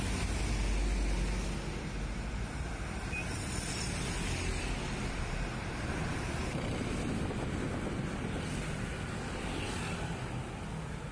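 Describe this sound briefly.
Busy road traffic: diesel coaches and buses, cars and motorcycles passing close by, with a continuous rumble of engines and tyres.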